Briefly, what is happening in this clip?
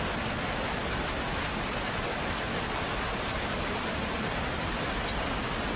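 Gentle, steady rain falling: an even hiss with a faint patter of individual drops.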